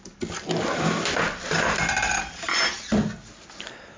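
Metal lamp arms and sockets, wrapped in plastic bags, clinking and rattling against each other as they are slid out of a cardboard box: a run of short, irregular knocks, some ringing briefly.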